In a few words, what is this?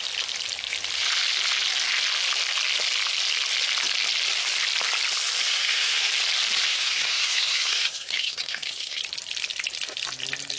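frying fish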